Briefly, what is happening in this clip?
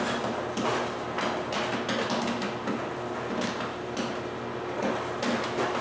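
Popcorn kernels popping in a large commercial kettle popper: a dense, irregular crackle of sharp pops and knocks that goes on throughout, over a steady low hum.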